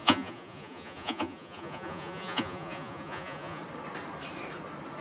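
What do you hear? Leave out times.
Scattered sharp clicks and knocks of gym equipment, likely the lat pulldown machine's cable, bar and weight stack, with a dull thud early on and voices faintly in the background.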